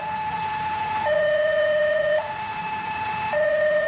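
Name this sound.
level crossing alarm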